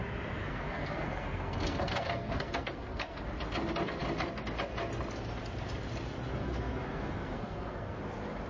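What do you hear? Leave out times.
Caterpillar hydraulic excavator demolishing a concrete building with a crusher attachment: the engine runs steadily under repeated bouts of concrete cracking and crunching and rubble falling. A few short squeals rise over the din now and then.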